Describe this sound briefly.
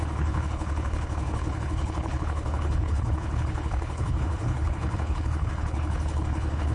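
Renault Midlum 4x4 truck's diesel engine idling steadily.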